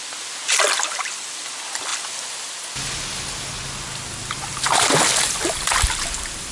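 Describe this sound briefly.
Water splashing and sloshing as a hooked ide thrashes at the surface and is drawn into a landing net.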